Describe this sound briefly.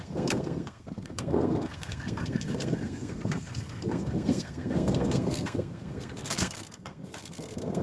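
Wind rumbling on the microphone in uneven gusts aboard a small open boat at sea, with a few sharp knocks on the hull and deck as a wahoo is gaffed and hauled aboard.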